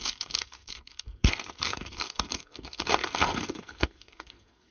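A Panini Mosaic football card pack torn open by hand, its wrapper crinkling and crackling for about four seconds.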